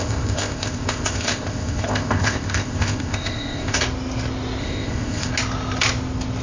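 Hands handling wiring and plastic parts inside an opened CD changer's chassis: scattered sharp clicks and taps, the loudest about one and a half seconds in and near the end, over a steady low hum.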